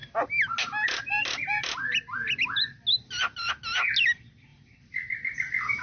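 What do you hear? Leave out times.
Common myna calling.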